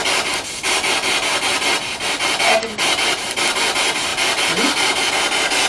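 Spirit box scanning through radio stations: a steady rasp of radio static chopped into rapid pulses, with a few brief dips.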